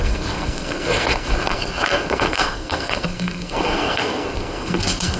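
Light, sparse clicks and knocks as a plastic epoxy jug and cup are handled and set down on a workbench. A faint low hum comes in about three seconds in.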